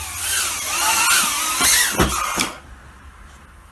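Whine of a BetaFPV Mobula 8 tiny whoop's small brushless motors and props, wavering in pitch with the throttle. It ends with a couple of knocks a little after two seconds as the drone comes down, and then the motors stop.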